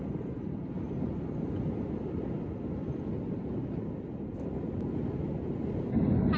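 Steady low rumble of a car's road and engine noise heard inside the cabin while driving. A voice starts near the end.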